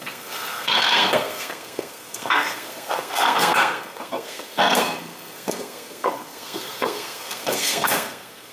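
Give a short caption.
Metal clanks and scrapes as a new ring-and-pinion set's pinion gear and bearing are pushed by hand into a Jeep's rear differential housing.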